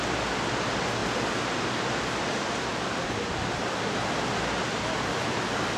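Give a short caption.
Many pedestal electric fans running together: a steady, even rush of moving air.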